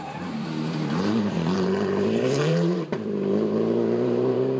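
Citroën DS3 rally car accelerating hard out of a tarmac hairpin, its engine revs rising and falling as it goes up through the gears. There is a sharp crack about three seconds in.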